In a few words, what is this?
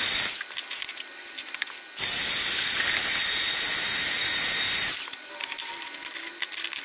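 heat gun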